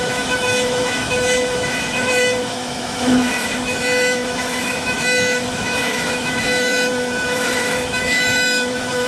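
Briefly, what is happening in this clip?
CNC wood router spindle running steadily with a high whine while its small carving bit cuts a relief pattern into a wooden panel, a rasping cutting noise under the whine that swells and eases a little as the bit's load changes.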